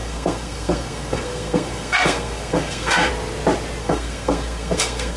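Yamaha five-string electric bass plucked in a steady, even rhythm of about two to three notes a second, heard as the bare, unamplified string sound. Soft plucks and fret clicks, with a few sharper string snaps.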